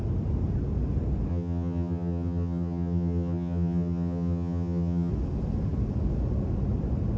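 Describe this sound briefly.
Cabin noise inside a Cessna 208 Caravan on approach to land: its Pratt & Whitney PT6A turboprop engine and propeller running steadily, a low hum under a constant wash of noise.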